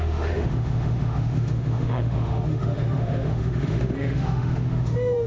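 A car engine running at low revs, a steady low hum that steps up in pitch a little under half a second in and then holds, with people talking around it.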